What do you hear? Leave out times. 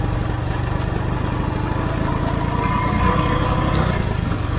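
Motorcycle engine running steadily while riding.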